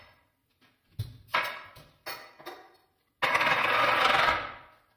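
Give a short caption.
Kitchen knife cutting through fresh cucumber on a cutting board.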